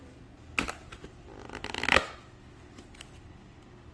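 Food packaging being opened by hand: a sharp click about a second in, then rustling that ends in a loud snap about two seconds in.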